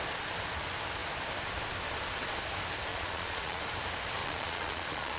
Soundscapes > Nature
Waterfall, distance, thunderous bass
The Loup of Fintry from a distance. Very nice low end in this recording. Recorded in ORTF using Line Audio CM4's.
field-recording, river, stream, water, waterfall